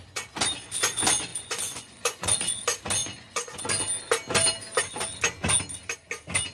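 Irregular metal-on-metal clanks and knocks, several a second, some with a short ring, from metalworking in a pliers workshop.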